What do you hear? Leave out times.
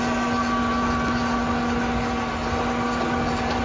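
Reekie Cleanflow 2000 potato harvester running off the tractor's PTO: a steady, continuous mechanical rattle and clatter of its webs and rollers over a steady drive hum.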